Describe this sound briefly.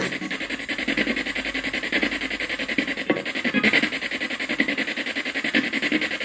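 Ghost-box style radio sweep played through a small speaker.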